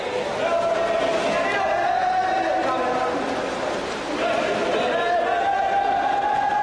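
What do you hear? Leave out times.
Indoor pool hall during a water polo game: players' voices calling out and echoing through the hall.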